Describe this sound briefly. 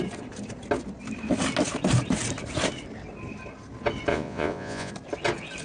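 Potting soil being poured from a plastic tub into a plastic plant pot and pressed down by hand: irregular rustles, scrapes and taps of soil and plastic. Birds chirp faintly at times.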